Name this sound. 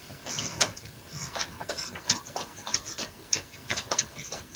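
clicks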